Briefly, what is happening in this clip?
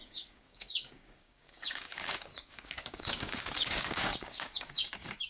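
Baby chicks peeping non-stop.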